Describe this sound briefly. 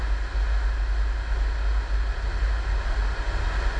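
A vehicle driving on a road, recorded from a camera mounted on it: a loud, steady rumble heavy in the low end.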